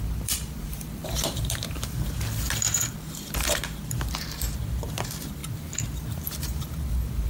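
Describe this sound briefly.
Small plastic LEGO pieces clicking as they are snapped together and handled against a hard tabletop.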